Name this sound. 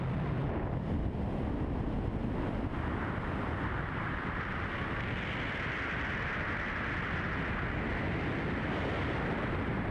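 aircraft, wind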